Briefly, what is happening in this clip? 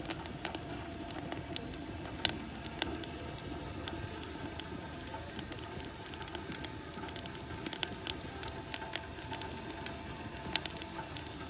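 Wood fire burning in a stainless steel camping rocket stove, crackling with many irregular sharp pops and snaps.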